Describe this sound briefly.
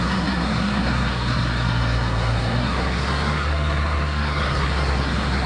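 John Deere tractor's diesel engine working hard under load, trying to drag a loaded trolley out of deep mud. Its engine speed drops and rises again several times.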